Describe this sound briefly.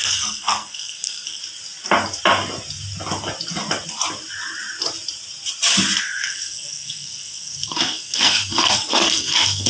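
Urad dal and chana dal, with mustard seeds, sizzling and crackling in hot oil in a metal kadai as a tempering fries.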